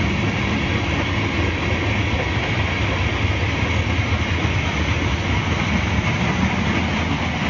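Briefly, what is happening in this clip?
A Norfolk Southern mixed freight train rolling steadily past, its cars' wheels rumbling and clattering on the rails without a break.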